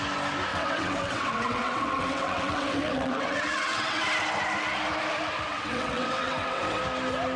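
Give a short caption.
BMW saloon car spinning in tight circles.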